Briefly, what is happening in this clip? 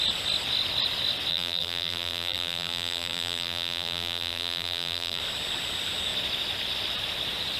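Insects singing in a steady outdoor chorus.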